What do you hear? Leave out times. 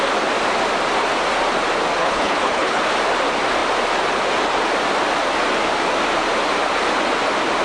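Steady rushing water: a creek running over rapids and water spilling down the stepped concrete weirs of a fish ladder, an even, unbroken roar.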